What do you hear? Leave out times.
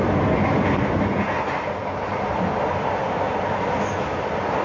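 KRL electric commuter train running, heard from inside the carriage: a steady rumble of wheels on rails.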